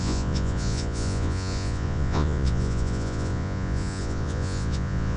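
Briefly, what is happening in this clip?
Boat motor running steadily at trolling speed, a low even hum.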